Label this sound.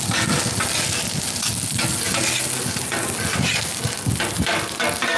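griddle spatulas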